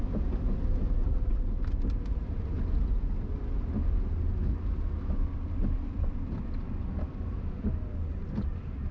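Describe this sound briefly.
Cabin noise of a Jaguar I-PACE electric SUV on a rain-wet road: a steady rumble of tyres on the wet pavement with a faint whine falling in pitch as the car slows.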